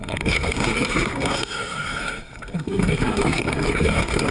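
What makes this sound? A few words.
scuba regulator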